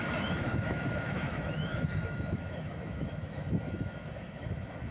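Tail end of a freight train rolling away: a steady low rumble of steel wheels on rail with scattered knocks and a few faint wheel squeals, slowly fading.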